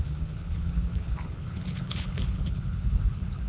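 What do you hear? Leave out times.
Irregular crunching of feet on gravelly, sandy ground during a slow walk, over a low steady rumble.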